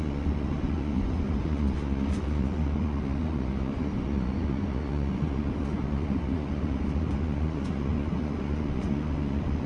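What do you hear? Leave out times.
Airbus A319 cabin noise from a window seat: a steady engine and airflow hum on final approach.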